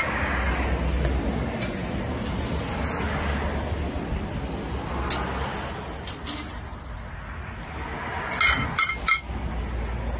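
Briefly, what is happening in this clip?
Metal tongs clinking against a metal grill grid and a ceramic platter as grilled asparagus spears are lifted off the grill and set down.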